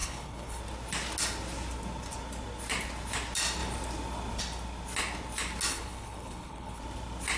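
Hair-cutting scissors snipping through hair, about a dozen short, sharp snips that come in irregular clusters of two or three.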